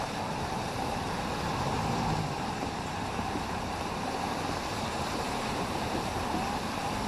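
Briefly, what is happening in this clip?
Steady hiss of rain and tyres on a wet street, swelling briefly a couple of times as vehicles pass.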